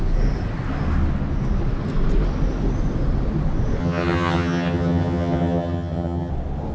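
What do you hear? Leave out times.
Steady low rumble of road and wind noise from a vehicle driving slowly through city streets.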